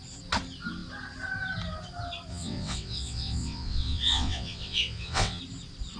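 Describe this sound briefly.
A long-handled digging spade working in clay soil.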